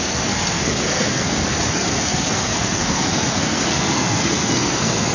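Steady, even rush of running water from a stream swollen by days of rain.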